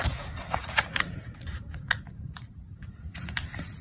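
Origami paper being folded and creased by hand on a tabletop: soft rustling with a handful of sharp paper clicks and taps spread through.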